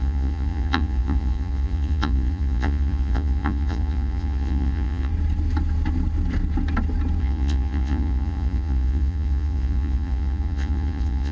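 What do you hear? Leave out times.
A fishing boat's engine running steadily with a deep drone and a constant higher hum, with scattered sharp knocks.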